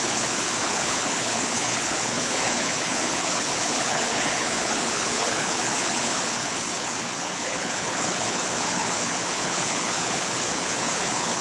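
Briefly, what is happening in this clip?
Steady rushing water, an even, unbroken hiss with no distinct splashes.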